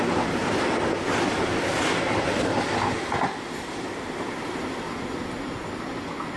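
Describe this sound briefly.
Freight train of DB Cargo bogie hopper wagons rolling past, wheels clattering on the rails with occasional sharp clicks.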